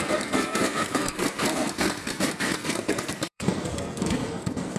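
Spectators clapping and shouting after a rally, many quick hand claps over raised voices; the sound drops out for an instant about three and a half seconds in, then the clapping thins into crowd chatter.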